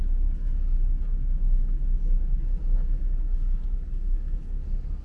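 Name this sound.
ship engine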